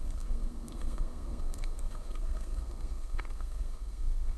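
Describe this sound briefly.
Small dog chewing a Greenies dental treat close to a microphone: crunching and wet chewing with many short clicks of teeth.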